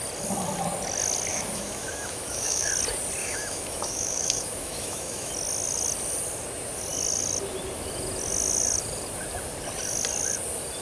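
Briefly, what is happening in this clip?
Waterhole ambience at dusk.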